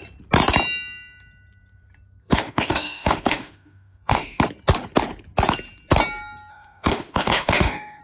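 Pistols fired in a quick uneven string of about eighteen shots, several shooters at once. Many shots are followed by the ringing clang of steel targets being hit.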